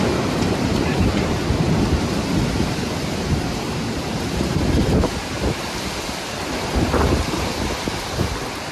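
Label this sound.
wind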